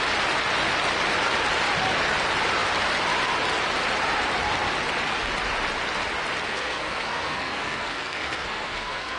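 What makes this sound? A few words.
audience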